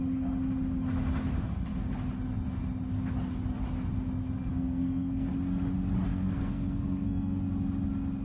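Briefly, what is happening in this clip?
KMB bus under way: engine and driveline hum with a steady tone that drifts slowly up and down in pitch, over road rumble.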